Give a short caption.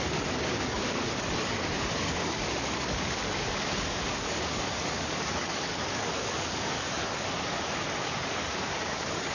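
Fast mountain creek rushing and splashing over rocks in small cascades, a steady, unbroken roar of white water.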